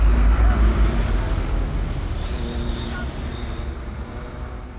Cité de Westminster, Grand Londres, Royaume-Uni - BINAURAL Big Ben!
BINAURAL RECORDING (have to listen with headphones!!)
Big Ben "ringing"